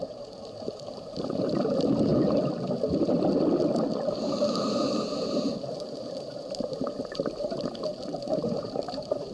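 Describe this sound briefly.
Scuba diver breathing through a regulator underwater.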